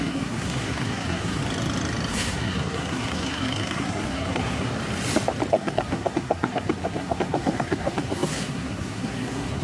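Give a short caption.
Steady street traffic rumble with a few isolated clicks.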